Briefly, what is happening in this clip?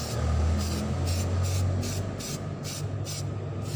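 Samurai aerosol spray can hissing as it sprays a first coat of primer onto an alloy wheel, with a low hum underneath.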